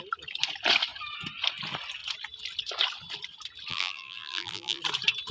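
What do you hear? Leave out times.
Irregular small splashes, sloshes and drips of water as hands pick live fish out of a net holding shallow water and drop them into a tub. Faint voices come in now and then.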